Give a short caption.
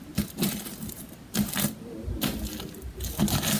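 Blue slime being squished, poked and stretched by hand, giving off irregular sticky crackles and pops.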